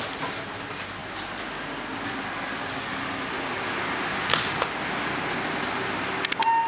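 Steady rumble and hiss of a passenger train standing at a station platform, with a few sharp knocks. A steady high tone begins near the end.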